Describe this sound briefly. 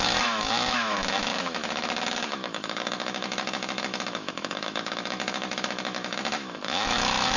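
Small two-stroke engine running through a straight copper exhaust pipe of about 3/4 inch, unmuffled and very loud.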